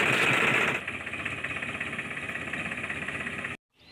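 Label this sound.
machine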